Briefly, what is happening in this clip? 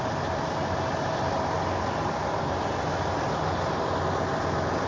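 Large diesel engine running steadily and loudly close by: a constant low rumble with a steady hum over it.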